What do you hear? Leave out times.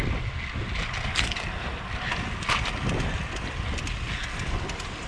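Wind buffeting the microphone of a camera riding along a concrete path, a steady low rumble. A few sharp clicks cut through it.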